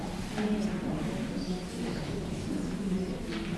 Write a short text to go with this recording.
[Zoom H4n Pro] Berlinde De Bruyckere exposition in the cellar of Hof van Busleyden museum.